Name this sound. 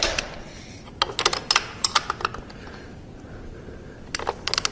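torque wrench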